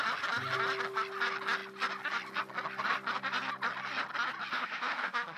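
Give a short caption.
A flock of domestic ducks, Khaki Campbells among them, quacking continuously, many calls overlapping.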